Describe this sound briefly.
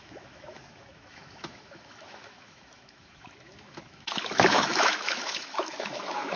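Canoe on a small river.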